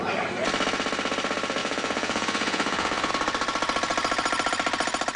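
Pneumatic jackhammer breaking up concrete pavement. It starts about half a second in with a fast, even rattle of blows that keeps up steadily.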